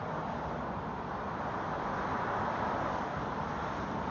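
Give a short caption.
Road traffic.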